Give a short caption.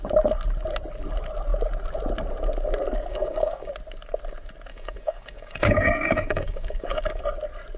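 Muffled underwater sound through a camera housing.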